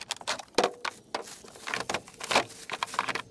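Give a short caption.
Clicks, knocks and clatter of a hard plastic band saw carrying case being pulled from its cardboard box and opened: a rapid, irregular run of sharp handling sounds.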